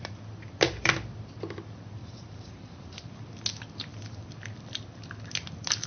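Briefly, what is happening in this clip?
Hands kneading, squeezing and stretching freshly mixed sticky slime, giving a dense, irregular run of short clicks and squelches as it sticks to and pulls off the skin.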